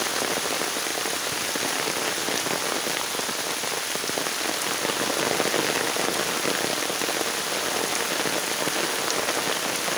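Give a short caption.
Heavy rain pouring steadily onto open water and flooded fields, a dense even patter of drops that does not let up.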